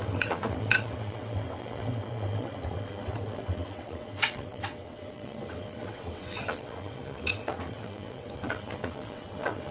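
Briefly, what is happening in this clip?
LG direct-drive front-loading washing machines running a wash, drums turning the laundry.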